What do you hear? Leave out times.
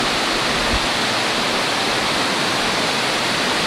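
Steady rushing of Shiraito Falls, hundreds of small streams of water pouring from a curved cliff about 20 m high.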